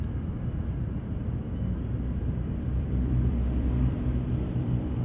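Caterpillar excavator's diesel engine running, its steady low hum growing louder about one and a half seconds in as the operator works the control levers.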